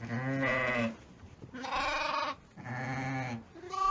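Sheep bleating: three wavering calls of under a second each, with a fourth beginning near the end.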